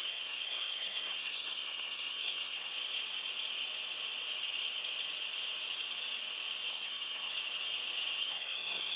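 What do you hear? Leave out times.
Stainless-steel stovetop whistling kettle whistling at the boil.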